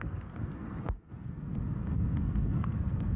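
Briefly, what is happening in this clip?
Storm wind rumbling on a phone microphone in heavy rain, with splashing footsteps through shallow floodwater and many scattered ticks.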